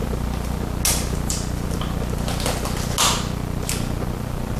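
Painter's tape being pulled and torn in a few short rips, the loudest about three seconds in, over a steady low hum.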